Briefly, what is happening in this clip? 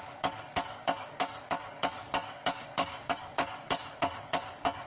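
Hammers striking red-hot bearing steel on an anvil while forging a machete blade.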